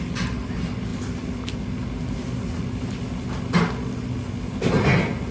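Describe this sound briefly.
Steady low hum of kitchen machinery with scattered light scrapes and taps from a metal spoon scraping tuna meat off the skin and knocking it into a plastic tub.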